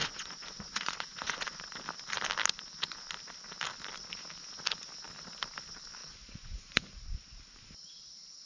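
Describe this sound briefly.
Insects trilling steadily in the forest, with irregular clicks and crackles from a pot of snails and leaves boiling over a wood fire while being stirred with chopsticks.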